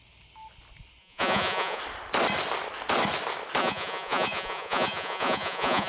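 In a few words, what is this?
pistol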